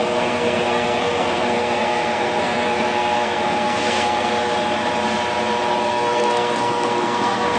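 Electric dough-sheeting machine's motor and rollers running with a steady hum while whole-wheat dough is fed through the rollers.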